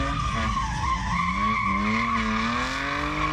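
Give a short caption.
Drift car's engine revving up and falling back again and again as the car slides through drifts, with its tyres squealing and skidding on the asphalt through most of it.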